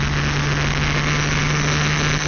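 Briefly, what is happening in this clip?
Electric motor and propeller of a radio-controlled Flyzone Sensei trainer plane, heard from its onboard camera in flight.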